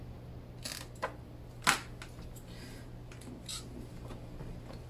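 Scissors snipping through clear plastic film edged with tape, mitering the corner of a pocket: a few faint, short snips, the loudest about two seconds in.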